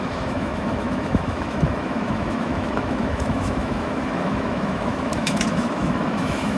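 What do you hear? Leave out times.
Steady low rumbling background noise with a faint hum, and faint rubbing and scratching on paper as pencil shading is blended with the fingers.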